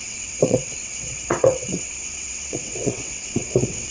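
A few light knocks and taps, scattered and uneven, over a steady faint high hiss. They are most likely from handling the cuttings and the plastic bowl.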